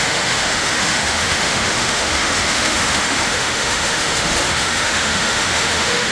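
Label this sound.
toy train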